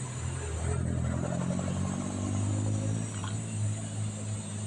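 A motor vehicle's engine running with a steady low hum. It swells louder about a second in and eases back after about three seconds.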